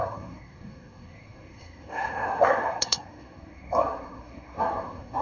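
A dog barking several times off and on, short separate barks with a longer one one and a half to two and a half seconds in. Two sharp clicks sound about two and a half seconds in.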